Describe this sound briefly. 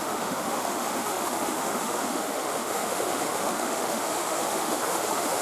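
Small mountain creek rushing and splashing over rocks in a little cascade, a steady rush that grows louder as it is approached.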